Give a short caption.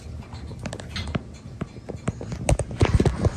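A cat clambering on top of a wire pet cage, with small clicks and knocks of the wire and rustling of plastic bags and cardboard.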